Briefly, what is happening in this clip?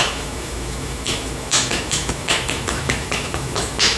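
Indian head massage tapping on the scalp.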